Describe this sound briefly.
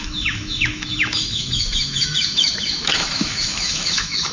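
Small birds chirping: a rapid run of short, high, falling chirps.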